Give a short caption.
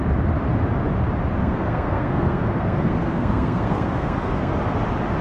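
Jet airliner engine noise: a loud, steady rush.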